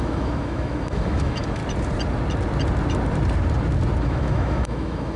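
Steady road and tyre rumble with engine noise, heard inside the cabin of a Tata Nexon driving along a highway.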